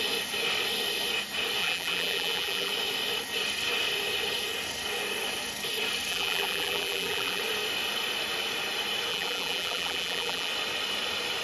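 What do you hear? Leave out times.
Milling machine spindle running an Accusize 82-degree indexable carbide countersink as it cuts a countersink into an aluminium part, under a steady hiss of spray coolant.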